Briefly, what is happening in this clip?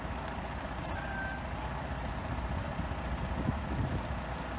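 Diesel engines of FDNY fire engines running and pulling away along a street.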